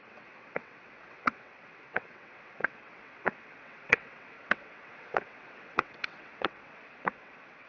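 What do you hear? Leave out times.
Footsteps climbing stone steps.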